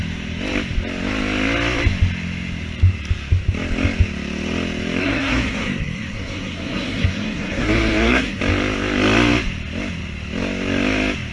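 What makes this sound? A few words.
dirt bike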